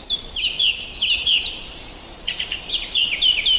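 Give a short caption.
Songbirds singing: phrase after phrase of rapid, high, repeated notes, sometimes overlapping, over a steady low rumble.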